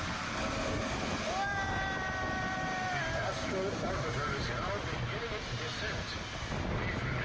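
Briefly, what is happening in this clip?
Wind rushing loudly over the camera's microphone as the rocket ride circles at speed.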